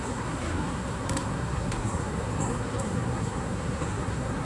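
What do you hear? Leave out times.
Outdoor ambience.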